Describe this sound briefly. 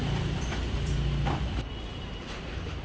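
An engine running.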